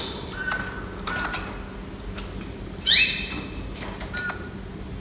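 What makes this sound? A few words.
lovebird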